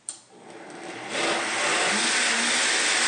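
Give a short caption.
Vitamix high-powered blender switched on with a click.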